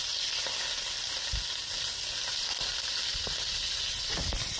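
Whole papio (juvenile trevally) sizzling as it pan-fries in hot oil on medium-high heat, a steady hiss, with a few light knocks of metal tongs against the pan, the loudest about four and a half seconds in.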